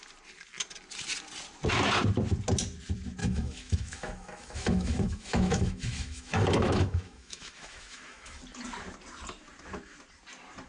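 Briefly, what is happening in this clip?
Irregular clatter and knocks of a plastic bucket and hand tools being handled and set in place inside a sink base cabinet, under the drain trap.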